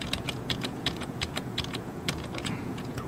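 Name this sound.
keyboard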